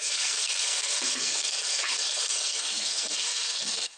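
Sliced onions going into hot oil in a steel kadai and sizzling loudly, stirred with a spatula. The sizzle starts suddenly and drops sharply near the end.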